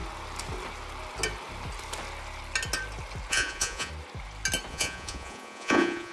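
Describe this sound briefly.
Garlic, lemon and white-wine sauce in olive oil and butter sizzling and bubbling in a skillet as cooked shrimp and mushrooms are added back in, with frequent light clinks and taps of utensils.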